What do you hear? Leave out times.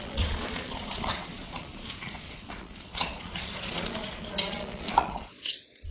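Chewing and hand-tearing of a flaky lachha paratha: many small crisp crackles and crunches.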